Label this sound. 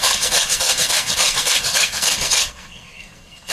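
grater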